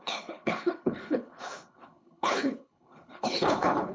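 A boy who is sick coughing repeatedly, about seven short coughs with brief gaps, the last few bunched together near the end.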